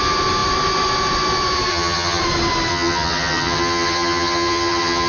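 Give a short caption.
FPV quadcopter's brushless motors and propellers whining steadily in flight over a constant hiss.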